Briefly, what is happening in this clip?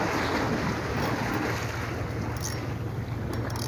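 Wind buffeting the microphone and sea washing against a breakwater, over a steady low hum.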